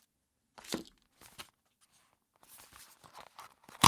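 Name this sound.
plastic wrap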